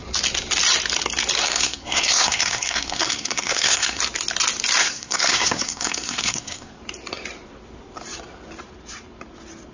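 Foil wrapper of a Pokémon card booster pack being torn open and crinkled: a dense run of sharp crackles that stops about six and a half seconds in, followed by faint handling of the cards.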